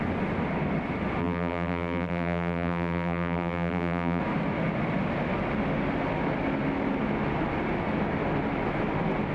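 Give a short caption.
Steady, loud mechanical drone and rush of a car ferry's engines and ventilation, heard from the outer promenade deck.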